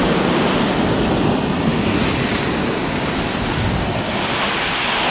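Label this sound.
surf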